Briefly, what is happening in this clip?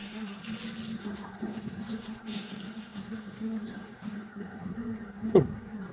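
Honeycomb being squeezed by a hand in a plastic glove to press the honey out.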